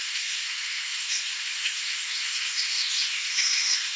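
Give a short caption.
Steady hiss of light spring rain with birds calling here and there.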